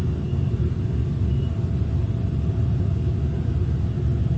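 Steady low rumble of background noise, even throughout, with no distinct events.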